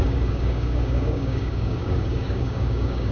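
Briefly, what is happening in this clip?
Steady low rumble of background room noise.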